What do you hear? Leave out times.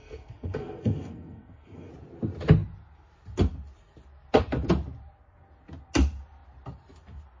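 RV refrigerator and kitchen cabinet doors being opened and shut one after another: a string of sharp latch clicks and door thunks at irregular intervals.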